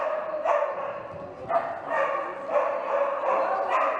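A dog barking over and over, about two loud barks a second, with a short pause about a second in.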